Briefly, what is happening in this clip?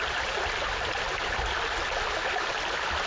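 Steady rushing of running water, like a stream flowing, even and unbroken throughout.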